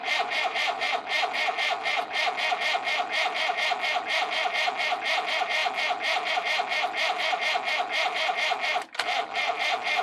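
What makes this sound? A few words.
tractor engine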